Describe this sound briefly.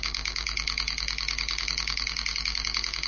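Super EZ graver handpiece striking rapidly as its 98-degree carbide cutter engraves 304 stainless steel.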